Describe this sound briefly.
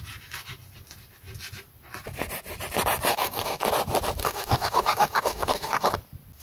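A knife blade scraping and cutting along wood in quick repeated strokes, coming in spells.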